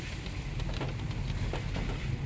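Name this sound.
car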